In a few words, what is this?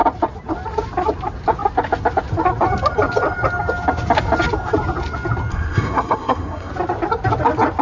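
rooster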